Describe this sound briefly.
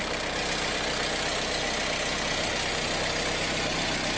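Diesel engine of a Daewoo Solar 50W-III wheeled mini excavator running steadily, heard close to its engine compartment.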